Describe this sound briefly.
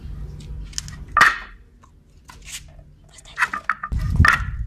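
Small objects cracking and crunching as a bicycle tyre rolls over them on concrete: a single sharp crack.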